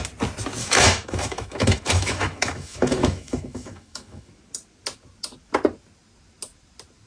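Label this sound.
CPAP machine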